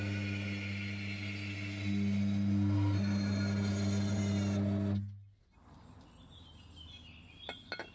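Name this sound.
band saw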